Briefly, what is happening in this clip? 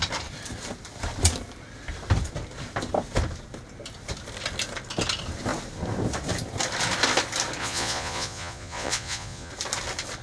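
Clear plastic patterning film crinkling and rustling as it is smoothed down by hand onto double-sided tape, with scattered small crackles and clicks.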